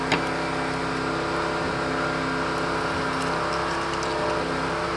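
Steady hum made of several held tones, with one faint click about a third of a second in.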